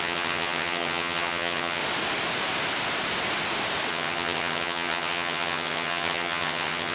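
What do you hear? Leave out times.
Waterfall.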